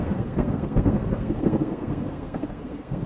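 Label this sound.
thunder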